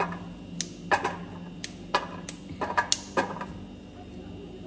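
Kitchen clatter: a run of light, irregular clicks and knocks of utensils and cookware, thickest in the first three seconds with one more near five seconds, over a steady low hum.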